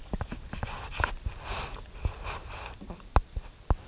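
Kayak paddling: paddle strokes swishing through calm water with scattered drips and small knocks, mixed with the rustling of a GoPro pole tucked inside a life jacket. Two sharp clicks come near the end.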